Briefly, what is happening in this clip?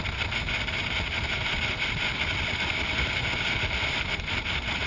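Jet boat running steadily under way on calm river water: an even engine drone mixed with the constant rush of water along the hull.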